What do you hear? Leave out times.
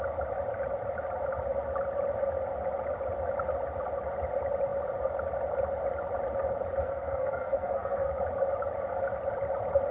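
Steady, muffled rush and gurgle of stream water heard through an underwater camera, with a fine crackle over a low rumble.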